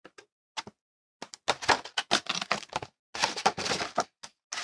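Paper dust jacket rustling and slapping against a thick hardcover omnibus as it is wrapped back onto the book, after a couple of light clicks at the start.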